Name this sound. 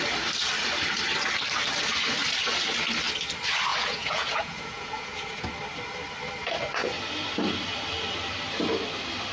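water tap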